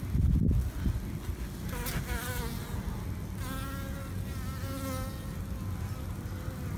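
Bees buzzing in flight close by, the hum wavering in pitch as they move, loudest twice in the middle. Near the start there is a short low thump.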